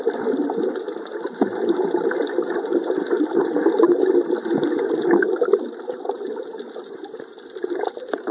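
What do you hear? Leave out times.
Muffled underwater water noise picked up by a camera submerged while swimming.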